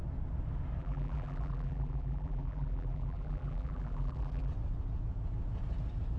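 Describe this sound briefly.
1987 Ford F150 pickup's engine running steadily while the truck is driven, a continuous low drone. After the carburetor conversion it is still not running right.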